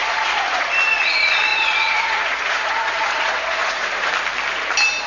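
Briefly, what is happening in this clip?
Arena crowd applauding steadily, with scattered voices calling out over it.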